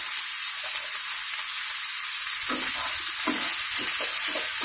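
Boiled bottle gourd pieces and onions sizzling in oil in a nonstick frying pan, with a spatula stirring and scraping through them. The strokes come in quick succession from a little past halfway in.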